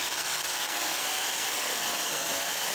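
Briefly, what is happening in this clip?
Parkside PKSA 40-Li A1 dual-battery cordless electric chainsaw cutting through a log section with a steady motor whine.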